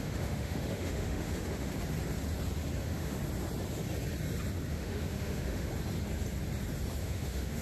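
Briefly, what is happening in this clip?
Norfolk Southern freight train rolling past at track side: a steady, loud noise of steel wheels on rail that holds level throughout.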